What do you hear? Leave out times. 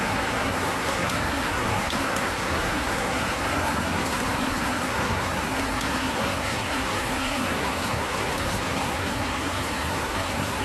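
Rain falling steadily, with a few sharper drop taps scattered through it.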